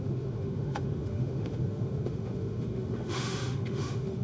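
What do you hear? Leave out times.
Cabin noise of an Airbus A340-300 on final approach: the steady rumble of its four CFM56 engines and the airflow, with a steady hum.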